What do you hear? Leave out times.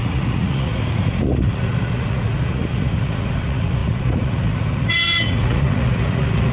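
Mobile crane's diesel engine running steadily through a tank lift.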